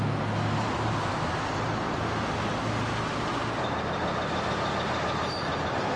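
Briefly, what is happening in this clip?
Steady outdoor rushing noise on a camcorder microphone.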